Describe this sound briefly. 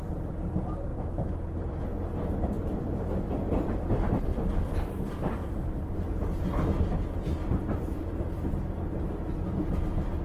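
KiHa 110 diesel railcar heard from on board while nearing a station stop: a steady low engine hum under wheel and rail rumble.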